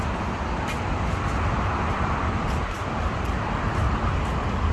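Steady outdoor background noise with a low rumble, without a clear single source.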